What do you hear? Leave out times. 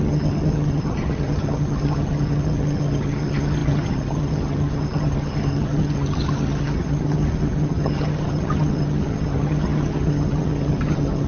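Insects chirping in an even, repeating high pulse over a steady low hum of ship's machinery, with a couple of faint low knocks.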